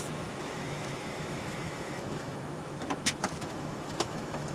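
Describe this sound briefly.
A pause between TIG welds: scattered sharp clicks and light taps from the torch and welding gear being handled.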